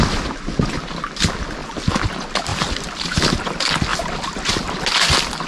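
Footsteps crunching and swishing through dry fallen chestnut leaves on a dirt path, one step every half second to a second.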